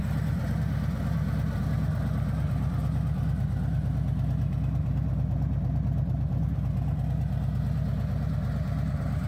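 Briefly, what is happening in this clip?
Harley-Davidson Street Glide's V-twin engine idling steadily, with a Screamin' Eagle air cleaner on its intake.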